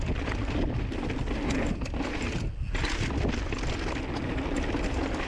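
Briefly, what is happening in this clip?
Mountain bike ridden over rock slab and gravel trail: tyres rolling and the bike rattling and clattering over bumps, with wind buffeting the camera microphone.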